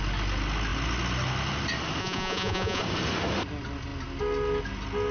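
Heavy truck engine running with a steady low rumble, joined by a rushing noise that cuts off abruptly about three and a half seconds in. Two short horn toots follow near the end.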